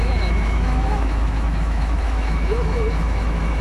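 Heavy diesel engines of a Doosan DX225LCA excavator and a wheel loader stuck in mud, running steadily as the excavator works to free the loader. Faint voices come and go over the engine rumble.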